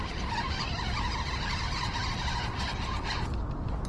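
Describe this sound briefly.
Fishing reel being cranked against a hooked coho salmon.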